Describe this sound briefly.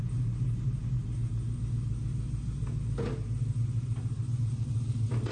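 Cammed L86 6.2-litre V8 with true dual 3-inch exhaust, running steadily at an even speed.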